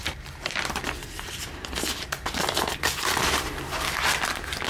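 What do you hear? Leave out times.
Plastic sheeting of an IKEA PÄRKLA zippered storage case crinkling and crackling as it is unfolded and handled.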